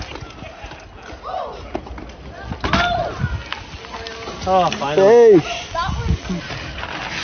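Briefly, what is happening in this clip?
Trials bike hopping and landing on a wall: scattered short knocks of tyres and frame on the wall and the ground.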